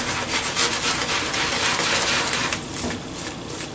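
Shaving brush working wet shaving-soap lather over the face, a quick wet scrubbing of bristles in thick lather that turns softer from about three seconds in.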